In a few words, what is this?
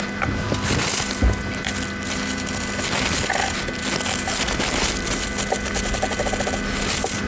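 scraping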